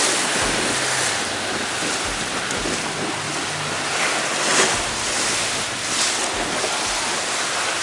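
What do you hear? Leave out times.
Wind buffeting the microphone over the rush and splash of water along the hull of a small inflatable motorboat under way.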